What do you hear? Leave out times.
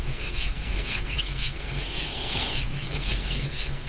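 Baseball cards being thumbed through by hand, card after card slid off a stack: a faint, irregular run of papery scrapes and flicks of card stock, over a low steady hum.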